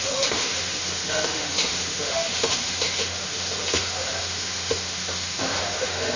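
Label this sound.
stirring pot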